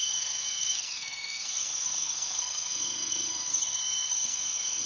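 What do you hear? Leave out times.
Drill spinning a wire wheel against a rusty steel plate: a steady motor whine over the scratchy hiss of the wire bristles.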